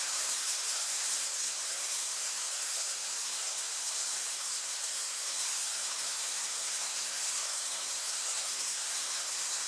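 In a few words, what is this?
rain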